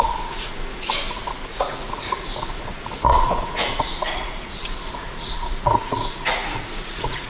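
Handling noise close to a desk microphone: scattered soft clicks and rustling, with one sharp knock about three seconds in that rings briefly.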